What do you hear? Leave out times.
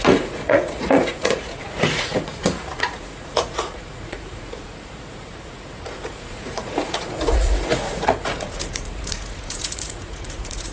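Unpacking and handling items on a desk: paper packaging rustling.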